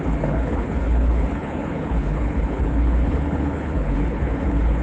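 Truck diesel engines running with a steady low rumble.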